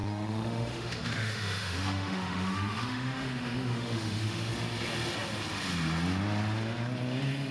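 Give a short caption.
Small hatchback's engine revving up and down over and over as it is driven hard in tight circles, with its tyres sliding and hissing on wet tarmac.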